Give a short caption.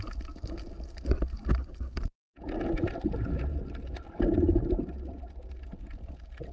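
Moving water: a continuous wash with louder swells now and then.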